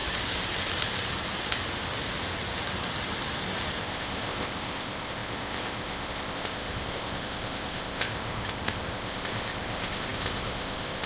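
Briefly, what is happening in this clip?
Marinated meat sizzling over hot charcoal in a wire grill basket.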